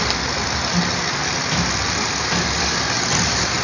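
Many full-size demolition derby cars' engines running together in a steady mass of engine noise.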